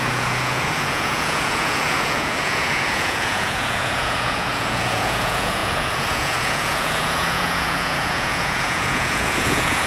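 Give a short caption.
Road traffic on a wet city avenue.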